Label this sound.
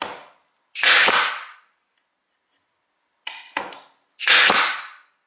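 air stapler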